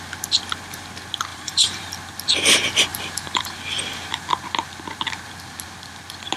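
A ferret licking and lapping vitamin supplement from a tube: faint, irregular wet clicks and smacks, with a brief louder noise about two and a half seconds in.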